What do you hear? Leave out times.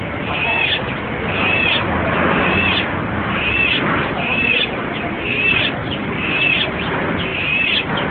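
Cicadas calling in the trees.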